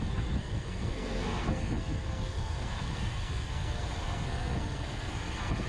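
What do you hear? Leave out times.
Steady wind rush and road noise on a handlebar-mounted camera as a road bike rides through town traffic, with car and truck engines close by.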